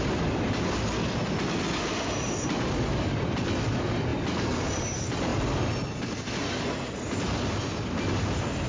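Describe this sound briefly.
Double-stack intermodal well cars of a CSX freight train rolling past close by: a steady rumble with the clack of wheels over the rail joints, and brief high-pitched wheel squeals here and there.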